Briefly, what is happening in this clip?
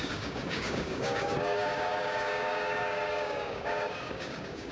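Steam-hauled train heard from an open carriage window behind New South Wales Railways 32 class and 59 class steam locomotives.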